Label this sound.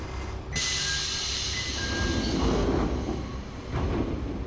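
passing train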